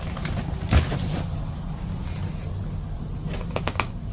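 Pages of a large hardcover picture book being handled: a soft knock about a second in, then a quick run of short paper flicks near the end as a page is turned.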